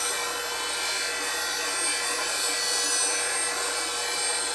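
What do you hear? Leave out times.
Steel bowl gouge being ground on a bench grinder's CBN wheel: a steady hissing grind over the grinder's hum as the tip is blended round into the other side of the edge.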